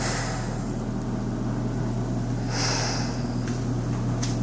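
Steady low machine hum of shop equipment running, with two short hisses, one at the start and one about three seconds in, and a couple of faint clicks near the end.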